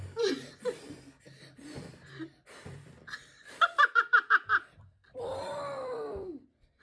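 A young boy blowing in puffs at candle flames, his breath hissing, mixed with giggling: a quick run of about six laughs about three and a half seconds in, then a long falling vocal sound near the end.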